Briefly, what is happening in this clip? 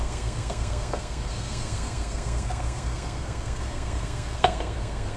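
Yellow plastic spatula scraping stir-fried beef, tomato and egg out of a nonstick wok onto a plate, with a few light knocks of the spatula on the pan.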